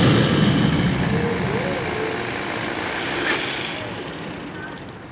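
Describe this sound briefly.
Cordless electric fillet knife running, its reciprocating blades buzzing as they cut through a walleye.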